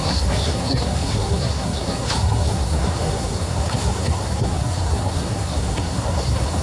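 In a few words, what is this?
golf putt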